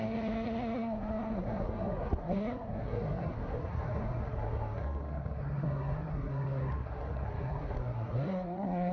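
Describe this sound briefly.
2014 Corvette Stingray's 6.2-litre LT1 V8 with its exhaust valves open, heard from the open-roof cabin while driving through the gears of its seven-speed manual. The engine note climbs slowly in each gear and changes at about six shifts; several of them show a quick dip and a sharp rise in revs, the automatic rev matching blipping the throttle. Wind and road noise run underneath.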